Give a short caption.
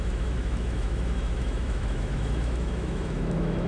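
Light aircraft's engine and propeller droning steadily, heard from inside the cockpit.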